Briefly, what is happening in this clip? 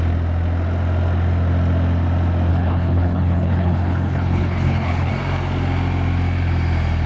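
Komatsu WA20-2E compact wheel loader's 1,200 cc three-cylinder diesel (3D78AE) running steadily as the machine drives and works its bucket.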